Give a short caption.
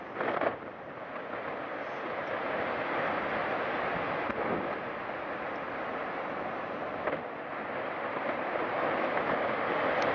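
Iceberg breaking up and falling into the sea.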